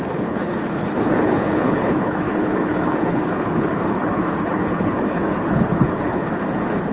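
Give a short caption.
Steady mechanical hum and rumble from a powered-up Peter Witt streetcar standing still.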